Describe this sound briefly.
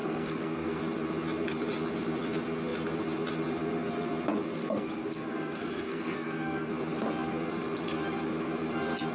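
Mouth chewing crispy fried grasshopper, with faint short crunches, over a steady background hum.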